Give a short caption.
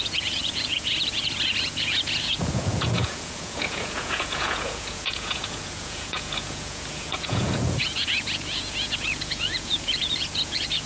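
Birds chirping in a quick stream of short high calls, broken by three brief low rumbles and two sharp clicks.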